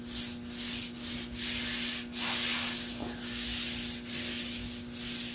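Cloth rag rubbing along a white oak longbow stave as a boiled linseed oil finish is wiped on: a run of faint rubbing strokes of uneven length, some short and some over half a second long.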